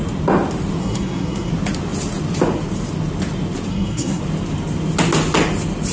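A few sharp clicks and knocks: a loud one about half a second in, a fainter one a couple of seconds later, and three in quick succession near the end, over a low steady hum.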